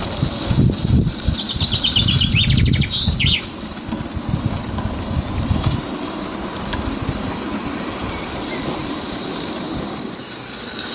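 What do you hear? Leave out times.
Roundhouse live-steam Darjeeling Garratt model locomotive hauling carriages on a garden railway.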